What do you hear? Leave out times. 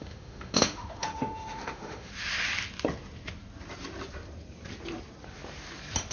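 A few sharp metallic clicks and clinks from hand pruning tools being handled.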